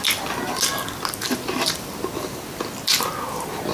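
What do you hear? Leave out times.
Close-miked chewing of spicy adobo chicken gizzards and liver.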